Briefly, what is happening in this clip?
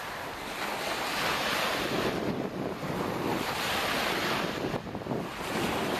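Small waves breaking and washing up a pebble-and-shell beach.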